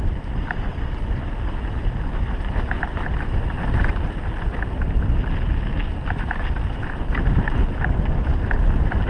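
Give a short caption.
Wind buffeting the microphone while a mountain bike rolls fast down a dirt trail, with tyre noise and rattles and knocks from the bike over bumps.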